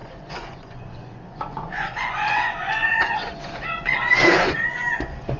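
A rooster crowing in the background, over the rustle and light knocks of a cardboard box being handled as a solar panel is slid out of it.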